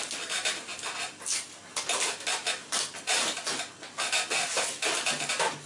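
Fabric duct tape being pulled off the roll in several short rasping pulls and wrapped around the cap and neck of a plastic bottle, with handling of the plastic.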